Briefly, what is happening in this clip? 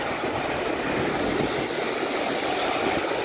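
Surf washing onto the beach.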